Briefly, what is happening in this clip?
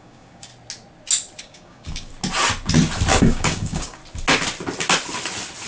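Clear plastic shrink wrap being torn and crinkled off a sealed box of trading cards.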